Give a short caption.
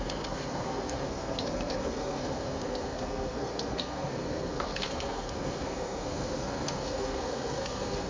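Philly cheesesteak egg rolls deep-frying in hot oil in a pan: a steady sizzle with scattered crackling pops.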